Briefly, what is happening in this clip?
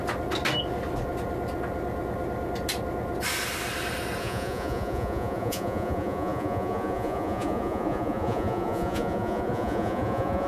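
Class 66 diesel locomotive's two-stroke V12 engine running, heard from inside the cab.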